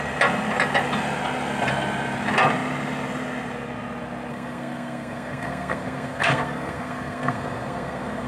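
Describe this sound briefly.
Komatsu PC120-5 hydraulic excavator's diesel engine running steadily while it digs sand, with about nine sharp knocks from the bucket and arm scattered through.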